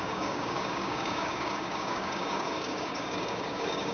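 River car ferry's diesel engine running steadily as the boat comes alongside the landing to dock.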